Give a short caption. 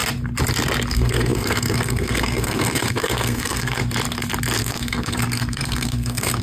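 Clear plastic packaging bags crinkling and crackling as they are handled, in dense irregular crackles throughout.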